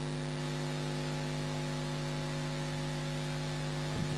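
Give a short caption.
Steady electrical mains hum with a faint hiss underneath, broken by a few faint ticks.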